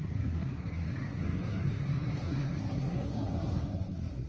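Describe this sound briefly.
A motor vehicle engine running with a steady low rumble.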